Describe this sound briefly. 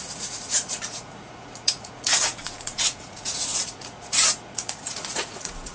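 Protective plastic film being peeled off a new computer monitor: soft intermittent crinkling and rubbing, with several louder short rips spread through.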